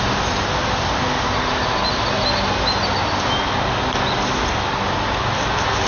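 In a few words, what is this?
ambience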